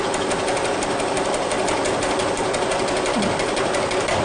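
Milling machine's end mill cutting a shoulder into a PVC block: a steady spindle hum with a fast patter of small ticks as chips are thrown off. Two sharp clicks come close together about four seconds in.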